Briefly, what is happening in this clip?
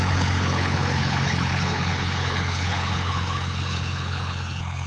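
Massey Ferguson 255 tractor's three-cylinder diesel engine running steadily under load, driving a Wirax rotary mower as it cuts grass.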